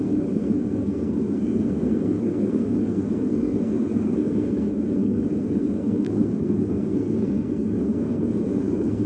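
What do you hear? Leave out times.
Gas burner of a small metal-melting furnace running with a steady, even rushing noise while bronze melts in its crucible.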